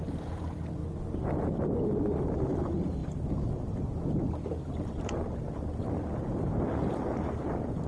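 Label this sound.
boat engine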